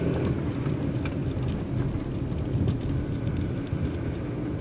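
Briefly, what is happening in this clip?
Steady road and engine noise of a car driving on a wet street, heard from inside the cabin, with scattered sharp ticks.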